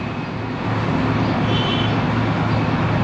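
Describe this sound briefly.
Steady low hum over a constant background noise, with no distinct event.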